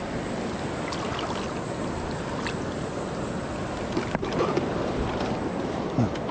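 Steady rush of river water flowing, with a few brief knocks about four and five and a half seconds in.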